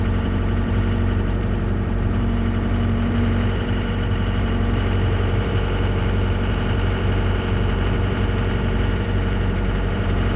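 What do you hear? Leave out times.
Yanmar diesel engine of a 6.2-ton mini excavator running steadily while the boom and arm are worked hydraulically.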